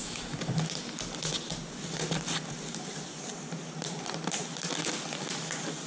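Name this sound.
plastic film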